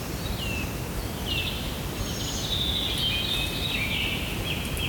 Soundscapes > Nature
20250418 21h00-00h00 - Gergueil forest chemin de boeuf
Subject : One of a few recordings from 10h37 on Friday 2025 04 18, to 03h00 the Saturday. Date YMD : 2025 04 18 Location : Gergueil France. "Chemin de boeuf". GPS = 47.23807497866109, 4.801344050359528 ish. Hardware : Zoom H2n MS mode (decoded in post) Added wind-cover. Weather : Half cloudy, little to no wind until late evening where a small breeze picked up. Processing : Trimmed and Normalized in Audacity.
Zoom-H2N, Cote-dor, France, Forest, forret, field-recording, 2025, nature, Rural, ambiance, birds, H2N, MS, country-side, ambience, Bourgogne-Franche-Comte, windless, Gergueil, spring, 21410, April, Mid-side